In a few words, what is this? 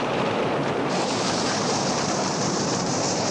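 roar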